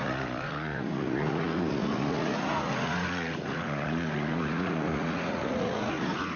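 Several motocross dirt bike engines revving, their pitch repeatedly rising and falling as the riders work the throttle over the track's jumps and turns.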